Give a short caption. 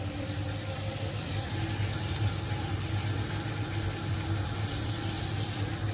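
Cauliflower sizzling steadily in brown butter in a hot cast-iron skillet as it is pressed down with a metal spatula, the butter frying out of the confit cauliflower to caramelise it. A steady low hum runs beneath.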